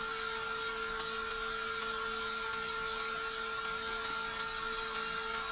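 Wood router mounted in a router table, running steadily at speed with a constant high whine as a timber block is passed over the bit.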